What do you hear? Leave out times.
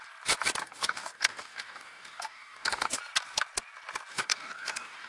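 Automotive masking tape being pulled off the roll, torn and pressed down by hand: faint, irregular crackles and ticks.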